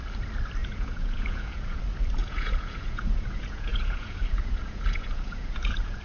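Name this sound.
kayak paddle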